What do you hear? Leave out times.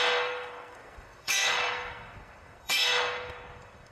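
.22 LR rifle shots striking steel targets.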